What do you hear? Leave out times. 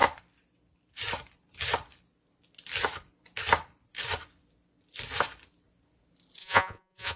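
Chef's knife chopping green onion on a wooden cutting board.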